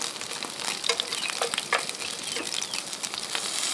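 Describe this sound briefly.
Food frying in hot oil with a steady sizzle, after a few soft knocks.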